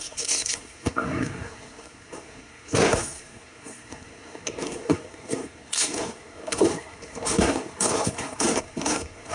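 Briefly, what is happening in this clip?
Irregular crunching and snapping as people move on loose river gravel and handle firewood at a small campfire, with a few louder snaps scattered through.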